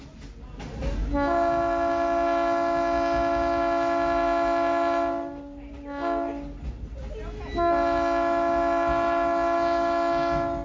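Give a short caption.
Train air horn sounding the grade-crossing signal: long blasts, a short one and a final long one, each a steady two-note chord. Between blasts the low rumble and clatter of the rolling cars.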